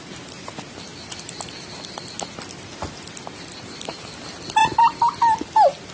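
Domestic cat giving a quick run of about five short, chirping meows near the end, the last one sliding down in pitch; the run is heard as the words "kakato kōkō". Before it, only a few faint clicks.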